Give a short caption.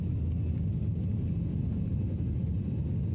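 Jet airliner cabin noise heard from a window seat as the plane rolls along the runway: a loud, steady engine rumble and rushing noise.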